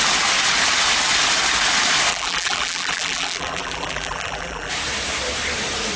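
Steady, loud hiss of rushing water that cuts off abruptly about three seconds in, leaving a quieter steady background hiss.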